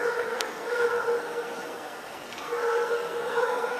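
A dog howling in two long, steady notes, the second starting about two and a half seconds in.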